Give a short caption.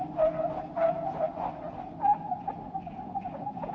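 Ambient soundtrack over the closing credits.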